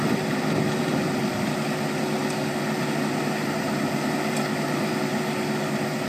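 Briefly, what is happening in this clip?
Toro Groundsmaster 3500-D ride-on rotary mower's diesel engine running steadily as the mower is driven slowly.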